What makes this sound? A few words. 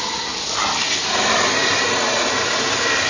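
pressure washer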